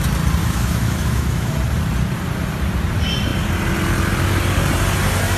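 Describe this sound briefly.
Motorcycle ride in city traffic: a steady low rumble of engines and road noise.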